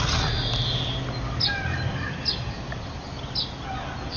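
Small birds chirping: a longer high note near the start and another near the end, with short high chirps about once a second between them, over a steady low background noise.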